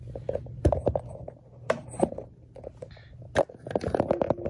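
Handling noise from the camera being moved and repositioned: a few sharp knocks and bumps against the microphone, with fleece fabric rubbing and rustling on it.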